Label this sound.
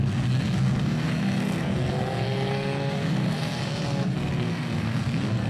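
car engine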